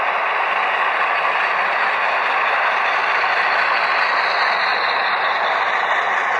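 HO scale model freight cars rolling past on the track: a steady clatter and rumble of small metal wheels on rail, with a couple of sharp clicks near the end.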